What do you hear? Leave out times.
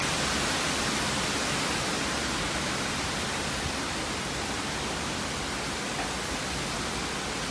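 Tropical-storm wind rushing steadily through tall pines and leafy trees, an even hiss.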